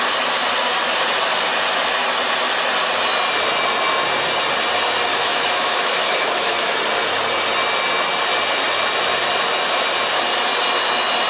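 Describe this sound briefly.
Magnetic drill press motor starting suddenly and running steadily with a high whine while drilling a steel beam.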